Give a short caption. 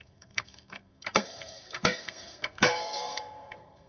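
Manual hydraulic log splitter being pumped by hand.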